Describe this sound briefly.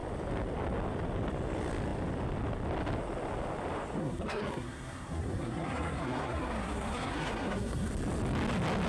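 Wind rushing over the microphone of a moving motorcycle, loud and steady, with the bike's road and running noise beneath.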